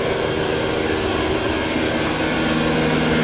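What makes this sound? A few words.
machinery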